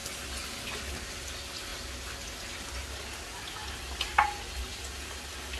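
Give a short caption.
Pool water lapping and trickling as a pool-cleaning robot is pulled along the pool floor by its cable, over a steady low rumble.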